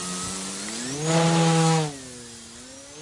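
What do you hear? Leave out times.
Electric motor and propeller of an E-flite Timber X RC plane whining in flight, its pitch rising and falling with the throttle.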